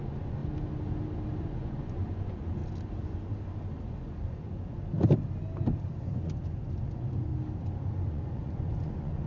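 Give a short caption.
Steady car-cabin noise from the engine and the tyres on wet pavement while driving, heard from inside the car.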